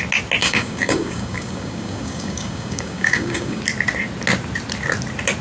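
Cat crunching dry kibble: faint, irregular crunches coming in small clusters with short pauses between.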